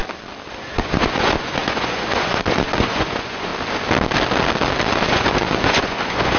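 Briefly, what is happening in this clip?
Kitchen clatter of dishes and utensils at a stove.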